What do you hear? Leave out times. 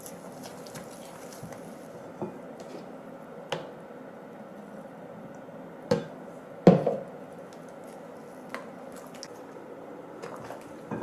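Silicone spatula mixing choux pastry dough in a glass bowl as beaten egg is worked in: wet squelching of the dough with a series of short knocks of the spatula against the glass.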